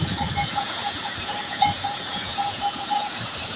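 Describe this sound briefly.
Persian wheel turned by a bullock, its chain of rusted metal buckets pouring water steadily into the trough, with occasional low knocks.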